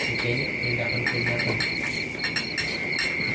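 Crickets chirping in a steady, continuous high trill, with a few short clicks and knocks in the second half.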